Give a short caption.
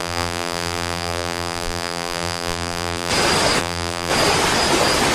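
Waterfall: a steady rush of falling water.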